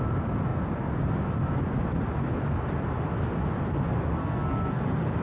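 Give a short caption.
KLW NZE15B genset switcher locomotive running steadily as it rolls slowly through the yard with a boxcar, with a faint thin whine coming and going.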